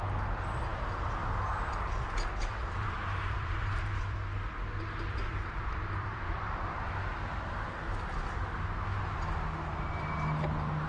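Steady wind and road noise from riding a bicycle, with a low rumble and scattered clicks and rattles, a few close together near the end.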